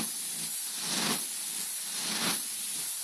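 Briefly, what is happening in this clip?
The 1933 Burmeister & Wain H.C. Ørsted diesel engine puffing out rhythmic bursts of hissing air.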